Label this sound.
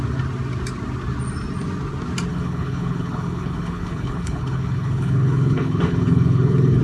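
engine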